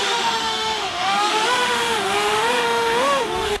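DJI Mavic quadcopter drone hovering overhead, its propellers buzzing with a pitch that wavers up and down and dips about a second in. The buzz cuts off suddenly near the end.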